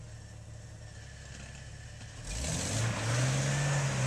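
Lifted Jeep Wrangler's engine idling low, then about two seconds in revving up sharply and holding the higher speed under load as it crawls up over boulders. A loud hiss comes in with the revving.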